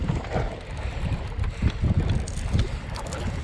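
Wind buffeting the microphone in uneven gusts, a low rumble over open sea.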